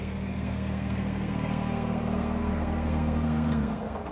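Kubota BX2380 compact tractor's three-cylinder diesel engine idling steadily, then shut off about four seconds in and stopping abruptly.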